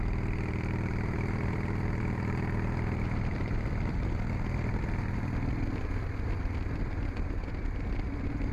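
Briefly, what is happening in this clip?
Harley-Davidson V-twin motorcycle engine running steadily under way, with wind rushing over the bike-mounted microphone.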